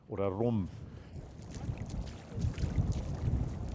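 Bare feet wading through shallow water over mud, with steady splashing and wind buffeting the microphone from about halfway through.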